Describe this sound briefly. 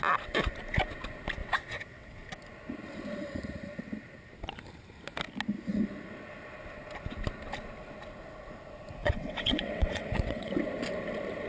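Muffled underwater noise picked up through a camera's waterproof housing.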